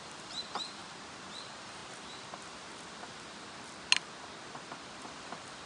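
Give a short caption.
Wooden spoon stirring and breaking up cooked rice in a ceramic bowl, with a few light clicks of the spoon against the bowl.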